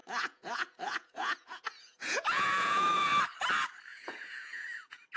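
A person laughing in quick bursts, about four or five a second, then letting out a loud, high-pitched shriek about two and a half seconds in that holds steady for about a second before trailing off.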